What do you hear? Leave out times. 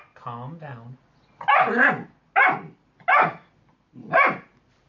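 Hungarian Vizsla puppy barking: about fifteen short, sharp barks spread evenly, some coming in quick pairs or threes.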